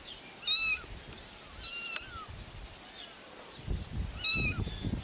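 Kitten meowing repeatedly: three loud, high-pitched meows with fainter ones in between. A low rumbling noise comes in near the end.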